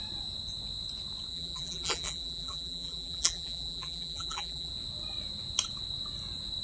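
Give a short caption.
Steady high-pitched trilling of insects.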